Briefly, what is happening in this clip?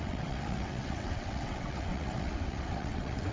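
Sea waves washing against breakwater rocks at night: a steady surf noise with a deep rumble underneath.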